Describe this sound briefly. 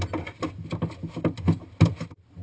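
Water slapping against a small boat's fibreglass hull in repeated low thumps, with wind on the microphone.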